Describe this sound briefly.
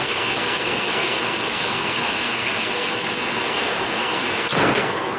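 Climbing robot's motors running with a steady high whir, several whining tones over a hiss.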